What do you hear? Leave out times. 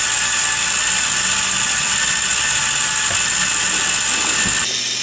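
Plastic Technic gears and gear train of a Lepin 20005 toy mobile crane (a copy of Lego 42009), turned by hand to raise the boom, making a steady whirring, ratcheting clatter.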